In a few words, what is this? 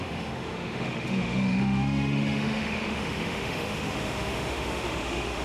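motor vehicle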